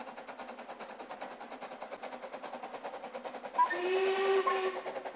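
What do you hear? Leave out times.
Narrow-gauge steam locomotive, a Double Fairlie, working a train uphill towards the listener, its rapid exhaust beats growing steadily louder.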